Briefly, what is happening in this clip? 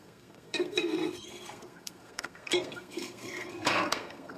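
Steel fire poker scraping and clinking against the metal forge pan as it rakes apart a burning bed of coked feed corn. The strokes are irregular.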